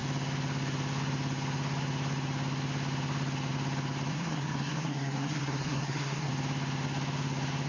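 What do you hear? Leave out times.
Go-kart's small petrol engine idling steadily, just after being started on choke.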